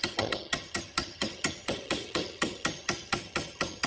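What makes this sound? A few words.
hammer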